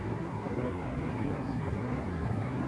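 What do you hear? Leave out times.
Steady roar of Niagara's Horseshoe Falls: a continuous deep rushing rumble of falling water, unbroken throughout.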